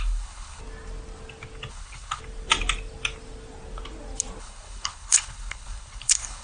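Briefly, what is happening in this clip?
Keystrokes on a computer keyboard: irregular typing, runs of clicks broken by short pauses.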